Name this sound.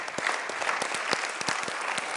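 applause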